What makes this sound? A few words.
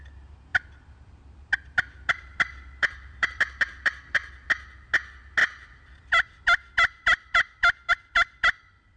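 turkey call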